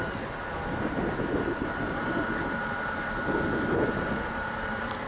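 Steady high whine of a radio-controlled model tugboat's motor over a low rumbling background, breaking off near the end.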